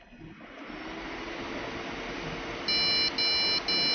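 ASRock B75M motherboard powered on: a click, cooling fans spinning up to a steady hum, then the board's beeper sounding a run of short, evenly spaced high beeps from about three seconds in. The beeping is the board's warning for its no-display fault, which the POST card reads as error D6.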